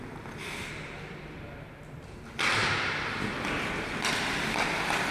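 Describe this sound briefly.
Ice hockey play starting from a faceoff.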